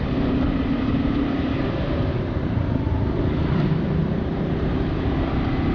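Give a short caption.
City road traffic: vehicle engines running steadily, their pitch shifting as they speed up and slow down, with other vehicles passing now and then.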